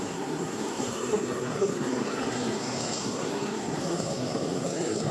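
Jet airliner's engines running as it rolls along the runway: steady loud jet noise with a thin high whine.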